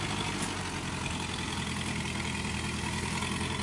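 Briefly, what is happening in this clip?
Engine of a small tracked rice-sack carrier running steadily, its pitch stepping up and down with the throttle.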